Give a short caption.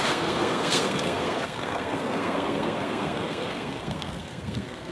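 Raw beef burger patty sizzling steadily in hot oil in a frying pan.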